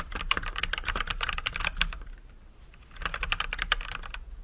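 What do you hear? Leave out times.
Steady typing on an Archon AK87 hot-swap mechanical keyboard fitted with filmed, unlubed Everglide Red 67g linear switches and white PBT keycaps: a dense, continuous run of keystroke clacks.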